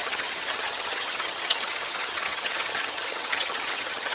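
Steady dense hiss with fine crackle and a few sharper ticks, like rain falling on a surface.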